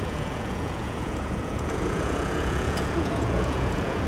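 A car's engine running close by with a low steady rumble, with street noise and faint voices around it.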